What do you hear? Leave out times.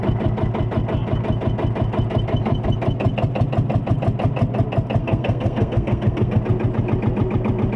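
1949 Field Marshall Series 2 single-cylinder two-stroke diesel engine chugging as the tractor drives along, a steady train of evenly spaced exhaust beats.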